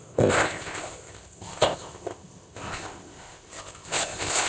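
Clear plastic bag crinkling in short, irregular bursts as the binoculars wrapped in it are handled, louder near the end.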